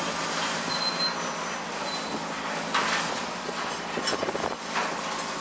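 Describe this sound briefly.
Heavy scrap-yard machinery, a grapple material handler at a metal shredder, running with a steady drone.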